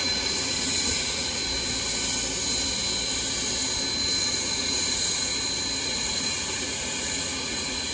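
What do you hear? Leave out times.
Steady hiss of steam in the cab of Southern Railway 4501, a 2-8-2 Mikado steam locomotive.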